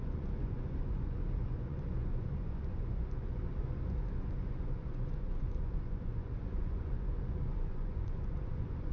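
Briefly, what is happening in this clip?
A car driving along a road: a steady low rumble of road and engine noise.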